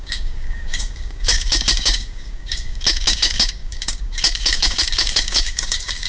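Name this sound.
airsoft gun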